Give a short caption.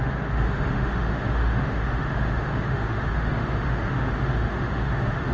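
Steady low hum and hiss of background room noise, unchanging throughout.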